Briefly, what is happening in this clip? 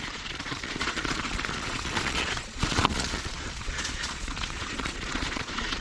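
Mountain bike rolling over rough, rocky trail: a continuous crunching, rattling tyre-and-frame noise with a heavy low rumble of wind on the microphone, broken by sharp knocks as the wheels hit rocks.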